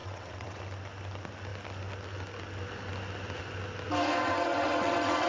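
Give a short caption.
VIA Rail F40PH-2 diesel locomotive approaching at speed, its engine droning steadily with the rumble of the train.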